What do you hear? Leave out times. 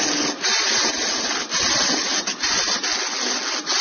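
Wood turning on a large wood lathe: a steady abrasive hiss of the tool or abrasive against the spinning workpiece, broken by many short clicks.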